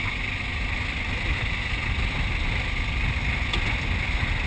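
Steady rumble of wind and sea around a small open fishing boat, with two faint clicks about three and a half seconds in and near the end.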